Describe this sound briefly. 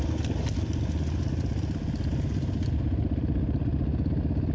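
Dirt bike engines running at low revs in a group of trail motorcycles, the camera rider's own bike loudest.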